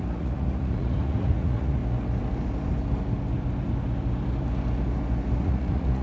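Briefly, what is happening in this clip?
Boat engine running steadily, a low hum with no change in pitch.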